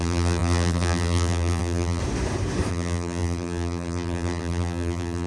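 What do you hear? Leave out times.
Long freight train of open-top stone hopper cars rolling past: a steady rumble and clatter of steel wheels on the rails at an even level.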